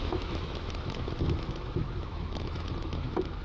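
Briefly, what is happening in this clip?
An off-road 4x4 driving slowly over a rough, wet sandy track, heard from inside the cab: a steady engine hum under a rattling, bumping body.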